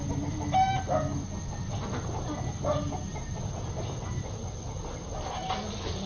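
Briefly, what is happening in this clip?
Chickens clucking in the background, a few short scattered calls over a low, steady ambient hush.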